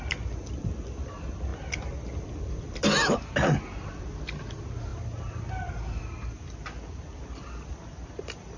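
A chicken gives two short, loud squawking calls in quick succession about three seconds in. Faint clicks sound now and then over a low steady background.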